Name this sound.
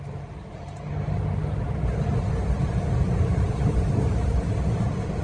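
rumble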